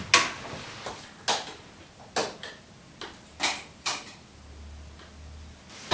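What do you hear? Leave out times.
Separate household knocks, clicks and footsteps in a wooden house.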